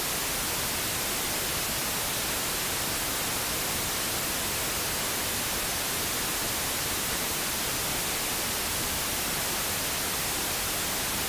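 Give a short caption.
Loud, steady static hiss that does not change at all, strongest in the high register, with no engine or traffic sounds standing out.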